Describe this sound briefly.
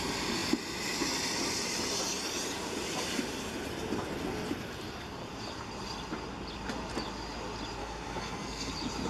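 BR Standard Class 2 2-6-0 steam locomotive No. 78018 and its train of carriages running past, with steady wheel and rail noise.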